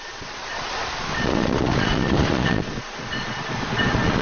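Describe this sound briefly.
GO Transit diesel commuter train approaching.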